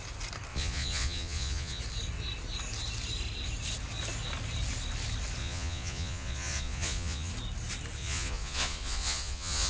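Leaves, twigs and fruit clusters of a Java plum tree rustling and crackling as the fruit is picked by hand. A faint, high chirping repeats several times a second from about half a second in.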